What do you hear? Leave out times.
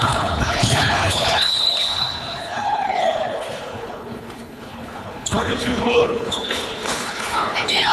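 Indoor basketball game: a basketball bouncing on a hardwood gym floor amid overlapping voices of players and spectators, echoing in the large hall.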